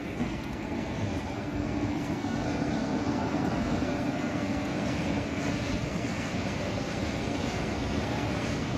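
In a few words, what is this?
train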